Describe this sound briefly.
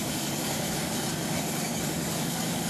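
Sawmill band saw cutting lengthwise through a cedar log to slice off a 70 mm board: a loud, steady machine hum under the hiss of the blade in the wood.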